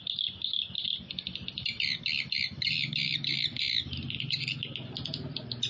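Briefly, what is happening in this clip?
Recorded swiftlet lure call played through the square tweeters of a Piro MW-88 swiftlet-house amplifier: dense trains of rapid, high twittering chirps in bursts with short pauses. The call is unhurried and very clear.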